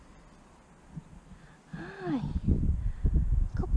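Low, irregular rumbling on a head-mounted camera's microphone, typical of wind and handling noise. It is quiet at first and grows loud from about halfway. A brief murmured voice comes in near the middle.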